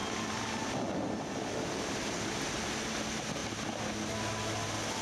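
Bellagio fountain's water jets rushing and splashing as they shoot up and fall back into the lake, with a steady low hum underneath that grows louder near the end.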